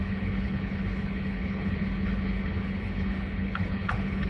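Steady low hum of background room noise with a constant faint tone, like an appliance or air handling running, and two faint clicks about four seconds in.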